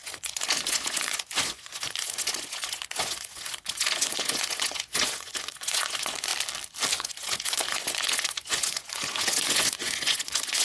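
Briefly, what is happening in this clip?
Crunchy slime being squeezed and pressed by hand, giving a dense run of tiny crackling, crinkling pops. Short pauses come between the squeezes.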